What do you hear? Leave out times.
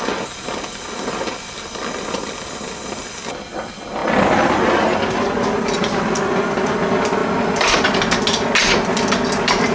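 Handheld gas torch flame hissing steadily as it heats rusted exhaust-manifold studs.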